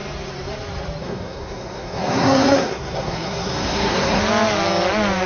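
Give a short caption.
Quadcopter drone's propellers buzzing, getting louder as it flies closer, their pitch wavering, dipping and rising as it manoeuvres.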